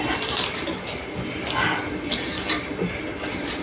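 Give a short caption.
Close-up eating sounds of rice and curry eaten by hand: wet chewing and lip smacking, with many small sharp clicks as fingers work the food on steel plates.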